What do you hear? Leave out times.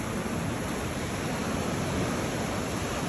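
Ocean surf breaking and washing up a sandy beach.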